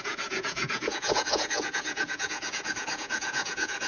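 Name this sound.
wood rubbing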